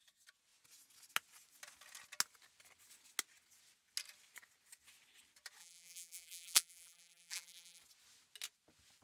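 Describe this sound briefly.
Dry lasagna noodles being snapped by hand and laid in a cast-iron pot: about ten sharp, brittle snaps and clicks at uneven intervals.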